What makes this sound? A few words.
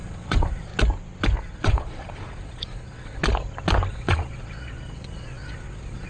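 hand tool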